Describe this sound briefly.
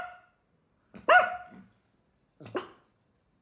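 Yorkshire terrier barking.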